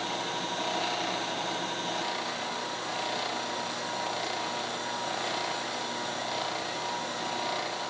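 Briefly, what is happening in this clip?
Vertical knee milling machine running, its carbide face mill cutting aluminium: a steady machining noise with a constant tone in it.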